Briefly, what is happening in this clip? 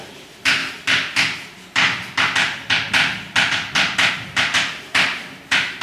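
Chalk writing on a blackboard.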